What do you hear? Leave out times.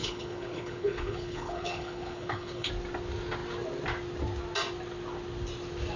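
Metal fork and spatula clicking and scraping against the grill plate of a Ninja Foodi XL grill as pork ribs are turned over, with faint sizzling and a steady hum underneath.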